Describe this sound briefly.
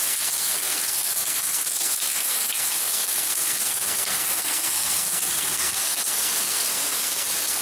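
Rain falling steadily, a continuous hiss with many individual drops striking close by.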